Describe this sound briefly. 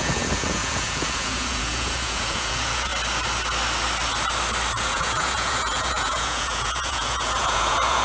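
Tormach PCNC 770 CNC mill running a chamfering pass on an aluminium part under mist coolant: a steady spraying hiss over the spindle's hum.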